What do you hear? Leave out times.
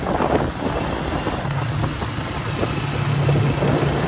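Honda CG 125 motorcycle's single-cylinder engine running as the bike rides along the road, with wind rush on the microphone. The engine note swells a couple of times with the throttle.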